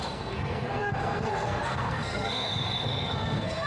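Spectators' voices and calls at a basketball game, with players on the court and a high steady tone lasting about a second midway.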